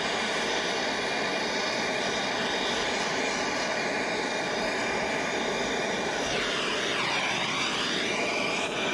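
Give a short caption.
Gas torch burning with a steady roar as its flame heats a crucible of molten sterling silver.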